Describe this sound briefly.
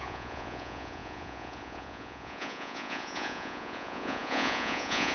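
Heavy trucks on the road.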